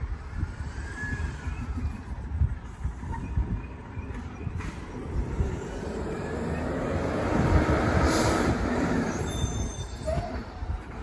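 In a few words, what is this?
garbage truck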